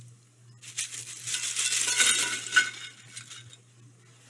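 Crisp fried plantain chips rustling and clinking against each other and the paper towel as they are tossed by hand, most busily in the first half, with a few sharp clicks.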